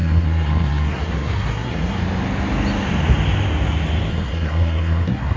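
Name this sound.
traffic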